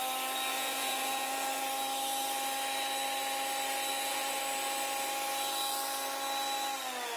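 Parkside PADM 1250 A1 planer-thicknesser running at full speed with a steady whine. About seven seconds in it is switched off, and its pitch falls as the cutterhead winds down.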